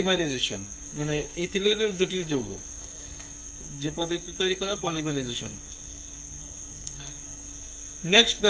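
A man speaking in short phrases with pauses between them, over a steady high-pitched whine that runs throughout.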